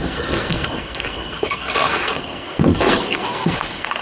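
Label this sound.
footsteps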